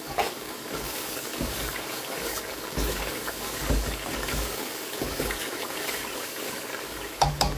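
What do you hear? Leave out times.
Curry sizzling in a metal kadai while a wooden spatula stirs and scrapes it, with occasional knocks against the pan.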